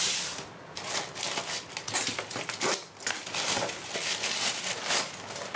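A thin black plastic shipping bag crinkling and rustling as it is handled and pulled off a boxed package, in a run of irregular sharp crackles.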